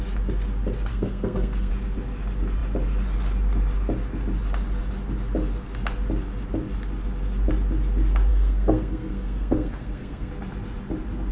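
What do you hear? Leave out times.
Marker pen writing on a whiteboard: a run of short, scratchy strokes as letters are drawn, over a steady low hum.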